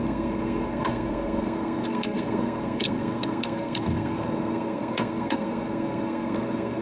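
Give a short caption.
Steady low hum with several fixed tones.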